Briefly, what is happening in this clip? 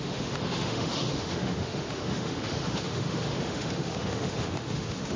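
Reading 2102, a 4-8-4 steam locomotive, working with its train: a steady, dense rumbling roar of exhaust and running noise with no separate beats.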